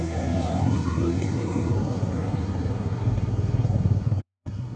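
A vehicle engine running steadily with a low, even hum, cutting out for a moment near the end.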